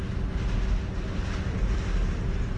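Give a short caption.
Steady low rumble of a car in slow stop-and-go traffic, picked up by a camera on its roof, with wind buffeting the microphone and a steady hum underneath.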